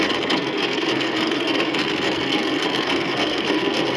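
Cotton candy machine running steadily, its motor spinning the sugar head as pink floss spins out into the metal bowl.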